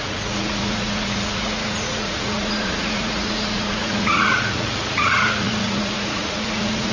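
Woodland ambience: a steady low hum and faint high bird chirps, with two short mew-like animal calls about a second apart a little past the middle.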